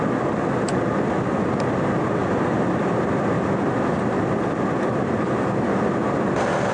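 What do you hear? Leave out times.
Steady jet airliner cabin noise in cruise, the mix of engine and airflow sound heard from a passenger seat.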